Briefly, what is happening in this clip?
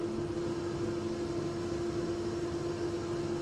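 Hand-sanding an ironbark board: quick, even back-and-forth rubbing strokes.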